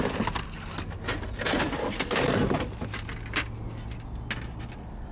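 Junk being rummaged through by hand in a dumpster: cardboard boxes and loose objects rustle, scrape and clatter in irregular bursts. The busiest stretch is around one and a half to two and a half seconds in, followed by a few single sharp clicks.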